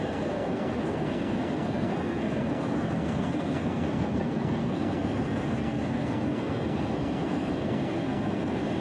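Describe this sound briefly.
Freight train of tank cars and hopper cars rolling past close by: a loud, steady rumble and clatter of steel wheels on the rails.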